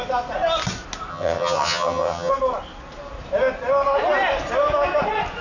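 Voices shouting and calling across an open football ground, fainter than the commentary, in three spells, with a sharp knock about half a second in.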